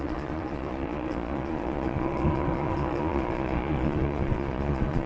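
Airbus A350-900's Rolls-Royce Trent XWB turbofan engines running as the airliner rolls slowly along the runway: a steady jet rumble with a constant low hum, growing a little louder about two seconds in.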